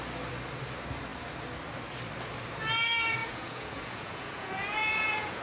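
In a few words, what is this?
cat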